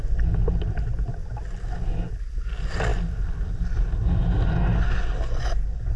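Muffled underwater sound picked up by a camera in a waterproof housing: a steady low rumble with swishes of moving water, louder about three seconds in and again near the end.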